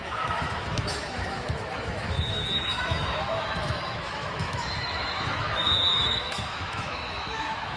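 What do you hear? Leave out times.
Busy indoor sports-hall ambience on hardwood courts: a constant hubbub of many voices, with balls bouncing on the floor over and over and short high squeaks now and then.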